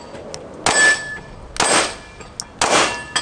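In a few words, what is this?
steel target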